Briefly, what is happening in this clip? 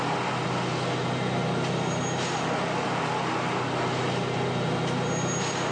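Recorded sound of a Matisa track tamping machine's diesel engine running steadily, played through the loudspeaker of a model of the machine as it moves.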